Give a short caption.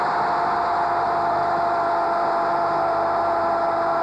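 Spanish-language football commentator's goal cry.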